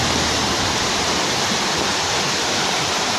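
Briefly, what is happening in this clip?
Steady rushing hiss of forest ambience.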